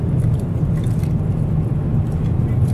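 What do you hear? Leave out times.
Steady low cabin drone of a Boeing 777-300ER in flight, engines and airflow. A few faint clicks and rustles from the snack packaging being handled on the tray table.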